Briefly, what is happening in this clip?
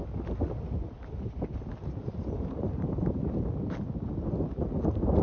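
Gusty wind buffeting the microphone, a loud rumbling rush that rises and falls from moment to moment as a storm moves in.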